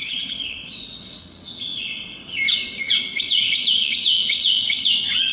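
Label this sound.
songbird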